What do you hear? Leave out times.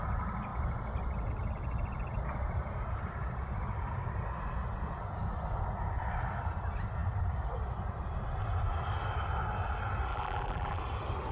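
Outdoor hilltop ambience: a steady low rumble of wind buffeting the microphone.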